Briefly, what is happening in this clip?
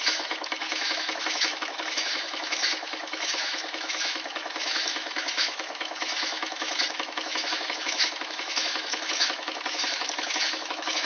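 Bing sheet-metal bucket elevator, belt-driven by a Wilesco D16 toy steam engine, its chain and buckets rattling and clattering with a regular ticking as they lift caraway seeds.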